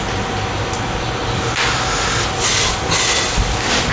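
A single sharp click of a computer mouse about two seconds in, then soft breathing through the nose for about a second, over faint room tone.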